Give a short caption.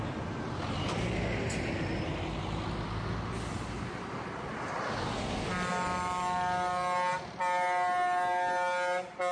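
Trucks in a convoy driving past one after another, engine and tyre noise swelling and fading with each pass.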